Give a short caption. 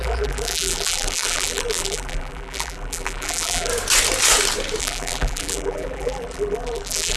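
Foil trading-card packs being torn open and their wrappers crinkled, with cards being handled.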